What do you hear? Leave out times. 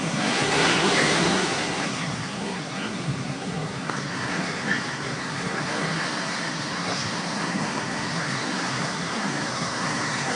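Ocean surf breaking and washing up a sandy beach, a steady hiss of water that swells and eases with each wave.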